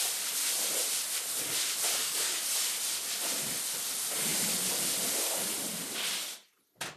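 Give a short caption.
High-pressure water jet from a pressure-washer lance spraying onto a soaked rug and wet floor.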